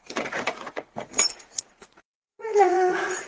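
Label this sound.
keys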